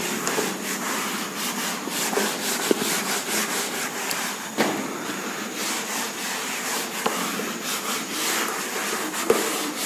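Whiteboard eraser rubbing marker writing off a whiteboard, with repeated wiping strokes.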